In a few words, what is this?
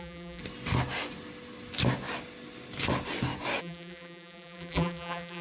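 frying pan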